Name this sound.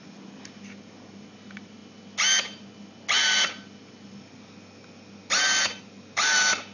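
lens autofocus motor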